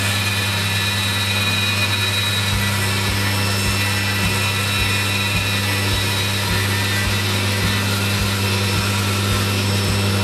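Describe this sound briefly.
Table saw running steadily, its blade shaving a wooden blank into a round dowel as a cordless drill turns the blank slowly in a lathe jig.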